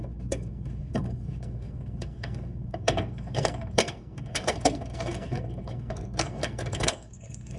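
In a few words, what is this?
wires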